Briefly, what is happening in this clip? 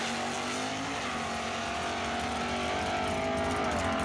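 Drag-race car engines revving at the starting line.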